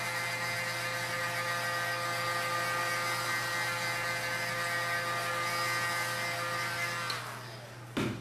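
Handheld electric heat gun blowing hot air to dry fresh paint: a steady motor whine over a rush of air. It is switched off about three-quarters of the way in and winds down. A single knock follows near the end.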